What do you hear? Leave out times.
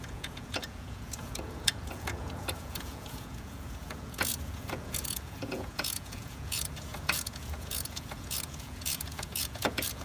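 Hand tools clinking and clicking against the metal cooler-line clamp and fittings as its bolt is done up.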